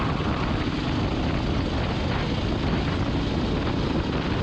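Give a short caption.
Rental go-kart engine running at racing speed, heard from on board the kart over a steady rush of wind, with a higher squeal from the tyres coming and going several times through the corners.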